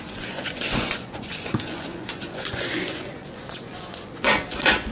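Die-cut paper flowers and a string of mini lights being handled: soft rustling of the paper and small clicks and taps, with a louder cluster of rustles and taps about four and a half seconds in.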